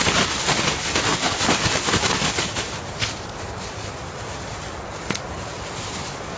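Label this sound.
plastic bag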